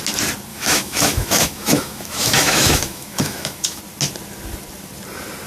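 Folding knife slitting packing tape on a cardboard box: a run of irregular scratchy clicks and short scrapes that stops about four seconds in.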